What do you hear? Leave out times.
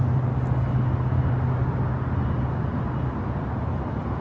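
Steady rumble and hiss of construction cranes at work.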